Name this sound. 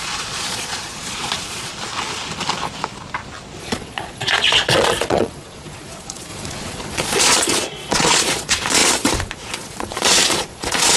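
slime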